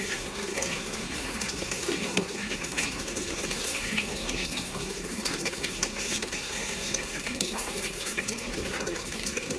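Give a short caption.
Small cement garden fountain: a thin stream of water falling from the statue's pot into a plastic tub of water, a steady splashing trickle.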